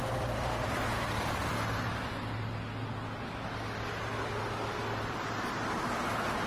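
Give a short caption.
A sedan's engine running as the car pulls away, picked up by a security camera's microphone along with a steady low hum and hiss.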